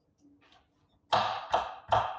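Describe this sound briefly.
Knife chopping red bunching onion on a wooden cutting board.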